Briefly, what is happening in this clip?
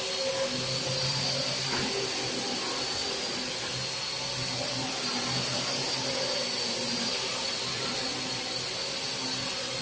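Parrot AR Drone 2.0 quadcopter hovering: its four electric motors and rotors make a steady whirring whine whose pitch wavers slightly.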